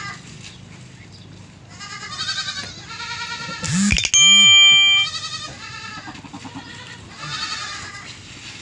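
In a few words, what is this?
goat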